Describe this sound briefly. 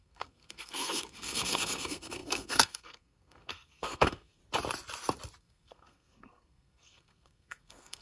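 A table knife sawing through a bread sandwich on a plate, in several bouts of scraping, tearing strokes with pauses between them.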